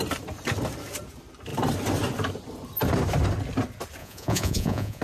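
A door being opened and handled: a run of knocks and clatters, the loudest bang about three seconds in.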